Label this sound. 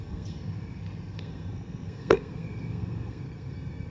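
ambience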